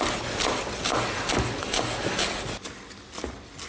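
Chef's knife chopping fresh dill and parsley on a wooden cutting board: evenly spaced knocks of the blade on the board, about two a second, about six strokes. The chopping stops about two and a half seconds in.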